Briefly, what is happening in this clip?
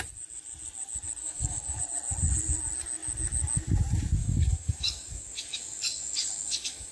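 Insects trill steadily at a high pitch over outdoor ambience.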